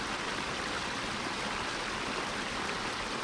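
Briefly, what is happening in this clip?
Small waterfall.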